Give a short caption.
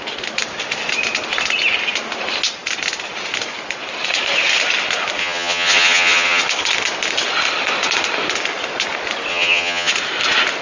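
Dry sticks being handled and snapped beside a small wood fire: irregular sharp cracks and clicks with rustling of dry twigs and leaves between them.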